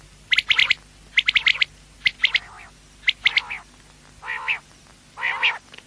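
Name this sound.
quail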